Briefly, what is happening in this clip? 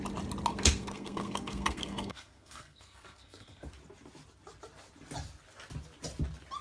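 Rapid clicking and tapping over a low steady hum.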